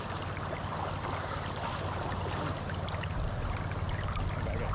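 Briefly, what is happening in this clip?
River water flowing and rippling steadily.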